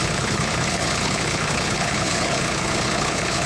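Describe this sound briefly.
Tractor-driven groundnut thresher running under load as vines are fed in by hand, its drum noise over the Farmtrac 45 hp tractor's diesel engine.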